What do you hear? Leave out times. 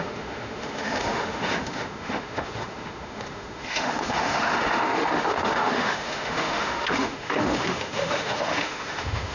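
A dog digging and nosing through dry mulch and debris under corrugated roofing iron.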